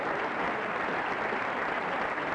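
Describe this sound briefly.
Audience applauding: dense, steady clapping that begins suddenly and holds at an even level.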